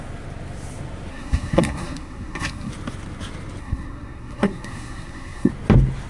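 Sharp plastic clicks and knocks from the car's sun visor and vanity mirror being handled, the loudest about five and a half seconds in, over the steady low hum of the Nissan Micra's engine idling.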